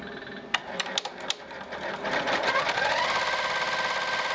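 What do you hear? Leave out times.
Barudan multi-needle embroidery machine stitching.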